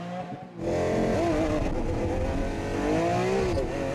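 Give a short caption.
Car engine at high revs with tyres squealing in wavering tones.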